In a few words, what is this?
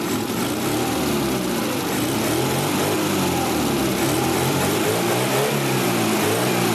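car engine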